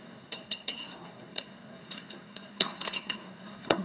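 Scattered light clicks and taps of a screw and cordless screwdriver against a plastic camera back box as the next screw is set in place, with a small cluster of clicks near the end. A faint steady hum runs underneath.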